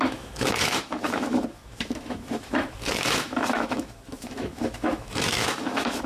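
A tarot deck being shuffled by hand: three loud rustling bursts about two and a half seconds apart, with softer card flicks and taps between them.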